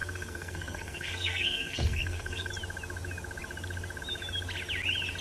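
Dawn chorus of small birds: short bursts of quick chirps and whistles, a little after the start and again near the end, over a continuous fast, even trill at one pitch and a low steady hum.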